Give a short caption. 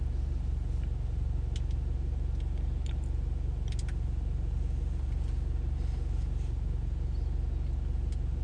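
Steady low machine hum, with a few faint clicks now and then.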